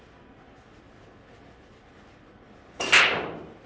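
A single hard, loud knock about three seconds in that rings off over most of a second, over low room noise.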